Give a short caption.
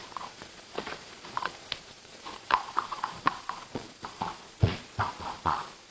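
A border terrier working a treat-stuffed rubber Kong ball on carpet: irregular soft taps, knocks and clicks of the toy, the dog's nose and paws and its claws on the carpet.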